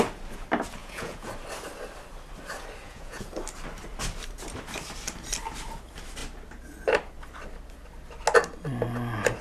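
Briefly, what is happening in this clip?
Scattered knocks and clatter of wood and tools being handled on a workbench.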